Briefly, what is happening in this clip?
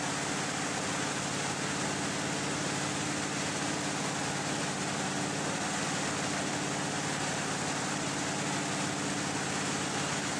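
Tow boat's engine running steadily at pulling speed while towing a water skier, heard from on board: a low hum of several steady tones under the constant rush of water and wind.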